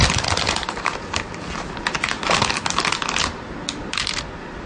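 Resin beads clicking and clattering against one another as a hand stirs through a plastic basket full of them. A dense run of clicks thins out after about three and a half seconds, with a few last clicks shortly after.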